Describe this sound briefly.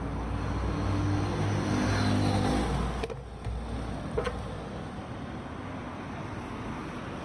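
Road traffic heard from a moving bicycle.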